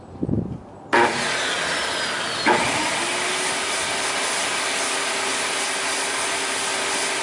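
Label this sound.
circular saw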